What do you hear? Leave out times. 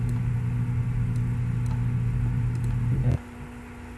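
Steady low electrical hum from the recording setup, with a few faint mouse clicks.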